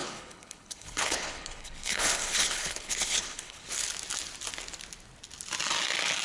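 Bubble-wrap packaging crinkling and rustling as it is cut open with a blade and pulled apart, in several separate bursts, the loudest and longest near the end.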